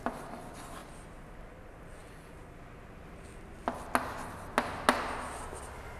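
Chalk writing on a chalkboard: faint scratching of the chalk across the board, with a sharp tap about half a second in and four more taps in quick succession between about three and a half and five seconds in as the chalk strikes the board.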